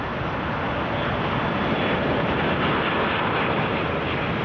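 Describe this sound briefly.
Boeing 747-400's four jet engines on final approach: a loud rushing jet noise with a faint high whine.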